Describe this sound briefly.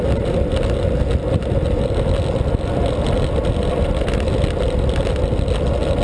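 Steady wind noise buffeting a handlebar-mounted action camera's microphone on a road bicycle descending at speed, a constant loud rush over a low rumble.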